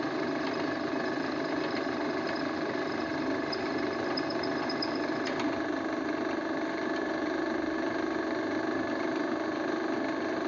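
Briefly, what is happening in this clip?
Vertical drilling machine running steadily, its motor and gear drive humming with several fixed tones, while the drill bit is fed down to cut a hole in the workpiece.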